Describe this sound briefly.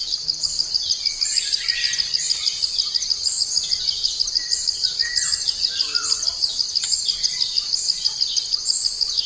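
Nature ambience: a steady, rapidly pulsing insect trill, with birds chirping on and off throughout.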